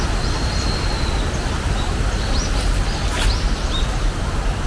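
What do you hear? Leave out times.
Wind buffeting the microphone as a steady low rumble that swells now and then, with birds chirping in short, scattered calls.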